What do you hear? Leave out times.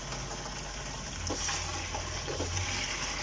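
Pork pieces sizzling steadily as they fry in oil in a pan, with a few faint clicks as more pieces are laid in.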